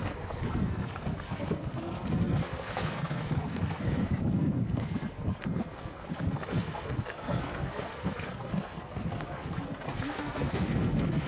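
Wind buffeting the microphone: a steady rushing noise with uneven low rumbles that swell and fade.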